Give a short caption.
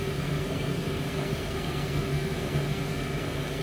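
Tower air fryer oven running, its convection fan giving a steady, unchanging hum.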